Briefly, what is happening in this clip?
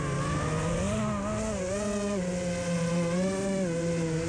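FPV racing quadcopter's brushless motors and propellers whining, the pitch rising and falling with the throttle.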